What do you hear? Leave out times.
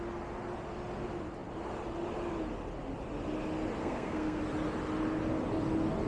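Street traffic: a motor vehicle passing close by.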